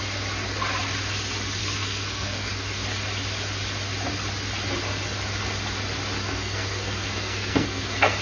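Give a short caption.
Kitchen tap running steadily while dishes are handled, with a steady low hum underneath.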